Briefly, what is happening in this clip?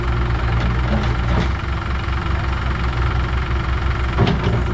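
Diesel engine of a JCB backhoe loader running as it digs and loads soil into a tractor trolley, its note shifting up and down with the work over other idling engines.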